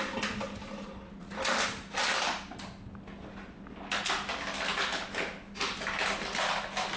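Empty plastic water bottle crackling and clattering as a puppy bites, carries and bats it about, in irregular bursts with short pauses between.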